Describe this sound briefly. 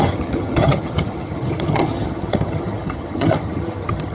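Irregular plastic clicks and knocks from a hand handling the Epson WorkForce WF-2750's print-head carriage and its refillable cartridge set.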